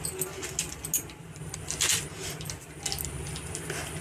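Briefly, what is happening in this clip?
Thin plastic sheet crinkling and crackling under fingers as small balls of dough are set on it and pressed flat.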